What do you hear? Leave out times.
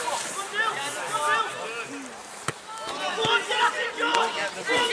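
Distant shouts and calls of voices on a football pitch, patchy and overlapping.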